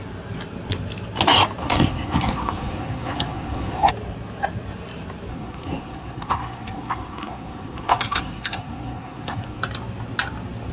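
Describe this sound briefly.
Scattered taps and clicks of fingers handling a smartphone in a glittery case.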